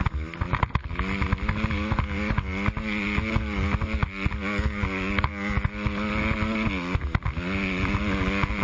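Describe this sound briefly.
Dirt bike engine running under load through snow. The revs hold steady for stretches and drop and pick back up several times as the rider works the throttle.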